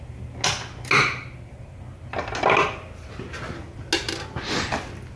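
A few scattered sharp metallic clinks and knocks of hand tools and suspension parts being handled.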